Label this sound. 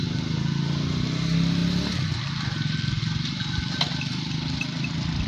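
engine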